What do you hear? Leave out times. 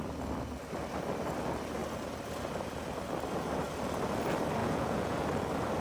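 An off-road vehicle running at speed on a gravel road: a steady mix of engine, tyres crunching over gravel and wind on the microphone.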